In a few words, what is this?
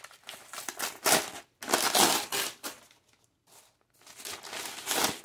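paper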